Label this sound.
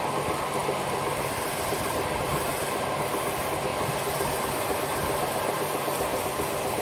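wood lathe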